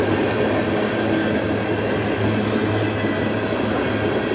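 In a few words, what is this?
train cars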